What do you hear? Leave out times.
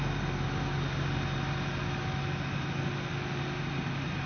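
LS compact tractor's diesel engine running steadily as the tractor drives off and comes back.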